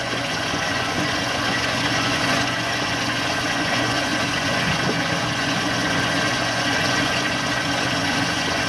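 Boat motor running steadily with an even hum, the boat moving slowly over calm water.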